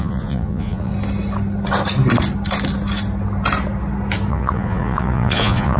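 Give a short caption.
Scattered small clicks and metallic taps of a screwdriver and loose parts being handled while an opened MacBook Pro is reassembled, over a steady low hum.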